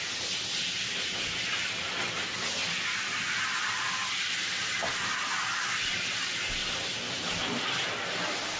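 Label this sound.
shower spray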